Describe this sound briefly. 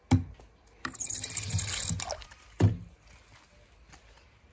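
Toy cars being handled.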